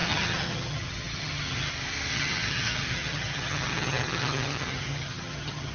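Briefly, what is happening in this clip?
City road traffic: motorcycle and car engines running past, with a steady low engine hum whose pitch shifts. The sound changes abruptly a few times.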